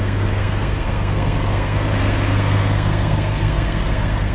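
Vintage tractor engine running steadily with a low, even hum as the tractor drives past close by.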